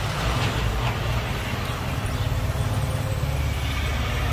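Hot air rework station blowing a steady stream of air, reflowing the solder balls in a BGA reballing stencil.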